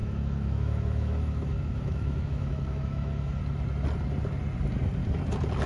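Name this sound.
golf cart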